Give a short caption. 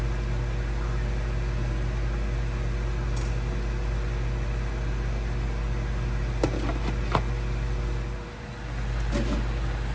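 Steady droning hum of a motor-driven kitchen fan.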